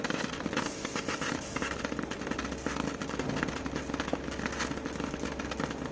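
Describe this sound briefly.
100 W CO2 laser burning into sheet material: a dense, irregular crackling from the beam spot, over a steady machine hum.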